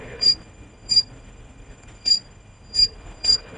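Panasonic Aquarea H Generation heat pump wall controller beeping as its buttons are pressed to step through the days of the week: five short, high beeps at uneven intervals.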